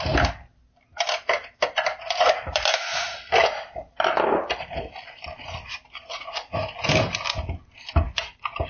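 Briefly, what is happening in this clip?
Flathead screwdriver prying at the plastic upper shroud of a Porsche Cayenne LED headlight: repeated sharp plastic clicks, scrapes and rattles as the clips are popped loose.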